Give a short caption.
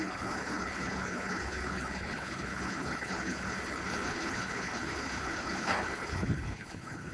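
Class 444 Desiro electric multiple unit creeping through a depot carriage wash, with a steady mechanical hum holding a couple of low tones.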